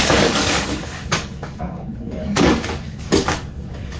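Several sharp knocks and clatters of objects being handled and set down, the loudest a little past halfway.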